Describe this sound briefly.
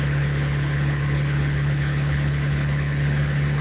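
Turbocharged Honda B18B1 non-VTEC four-cylinder in a Civic hatchback idling steadily, with an even, unchanging tone and no revving.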